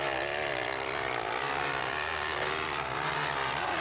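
Honda motocross bike engine revving hard on the sand track, its pitch rising and falling with throttle and gear changes.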